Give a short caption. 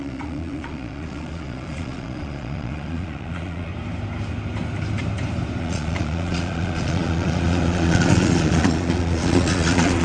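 BB 303 diesel-hydraulic locomotive.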